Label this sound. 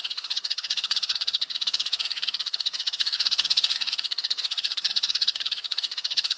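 sparrow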